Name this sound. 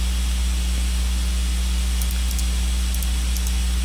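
computer mouse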